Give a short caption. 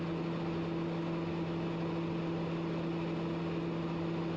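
Cabin drone of a TBM 900 turboprop at high-altitude cruise.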